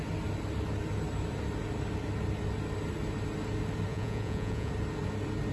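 SunRain 10 kW heat pump outdoor unit running steadily in its defrost cycle, a constant mechanical hum with a faint held tone.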